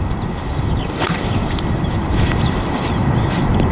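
A single crisp click about a second in as a 60° wedge pinches a golf ball cleanly off a tight lie on a short pitch. Wind rushes steadily on the microphone.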